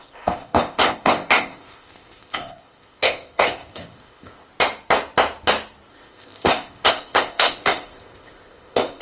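Rubber-faced hammer tapping the cylinder head of a 2005 BMW R1200GS boxer engine to break it free of the cylinder after its bolts are out. The taps come in short runs of four to six quick strikes with brief pauses between.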